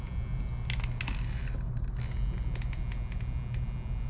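Soldering iron buzzing steadily with a low hum, with a few brief crackles about a second in as the wire is soldered.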